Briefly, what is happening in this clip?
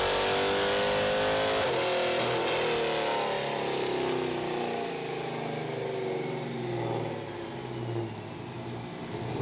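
Supercharged 5.7 Hemi V8 of a 2011 Ram R/T making a full-throttle pull on a chassis dyno.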